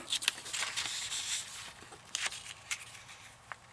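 Loose paper pages rustling and sliding against each other as they are moved about, with a few short light taps and scrapes.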